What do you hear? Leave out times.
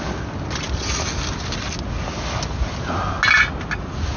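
Metal camping pot and utensils clinking and scraping as the pot is set down and handled.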